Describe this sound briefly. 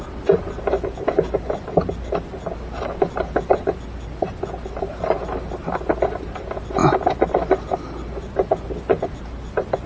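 A screwdriver working a terminal screw on a ground bus bar inside a plastic electrical enclosure: repeated small clicks and scraping of metal on metal, with the rustle of wires being handled.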